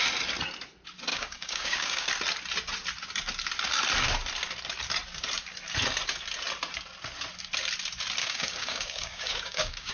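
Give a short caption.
Aluminium foil crinkling and crackling continuously as it is unwrapped from a plastic microwave meal tray.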